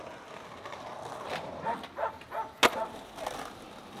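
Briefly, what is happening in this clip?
Skateboard rolling on pavement, the wheel noise building.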